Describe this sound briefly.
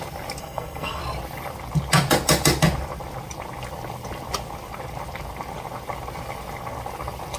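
Liquid bubbling at a steady boil in a steel pan of beef short ribs.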